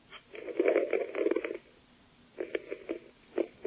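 A person laughing over a telephone line: a stretch of held-in, pulsing laughter, then a few short bursts.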